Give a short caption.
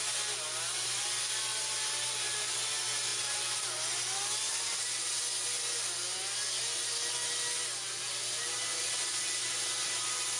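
Ryobi 40-volt cordless electric chainsaw cutting through a dead peach-tree branch, the motor's whine wavering up and down in pitch as the chain bites into the dry wood.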